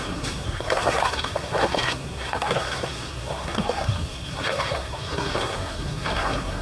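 Someone wading slowly through calm, knee-deep sea water: a soft splash and swish with each step, about one a second, with one sharp click about three and a half seconds in.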